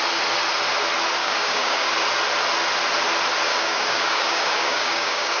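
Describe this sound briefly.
ATR 72-600's Pratt & Whitney PW127M turboprop engines and propellers running at low power, heard inside the cockpit.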